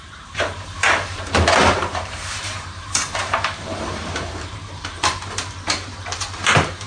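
Knocks, clicks and clatter of a desktop PC's open steel case and its parts being handled, with the sharpest knock about one and a half seconds in and smaller taps after it, over a faint low hum.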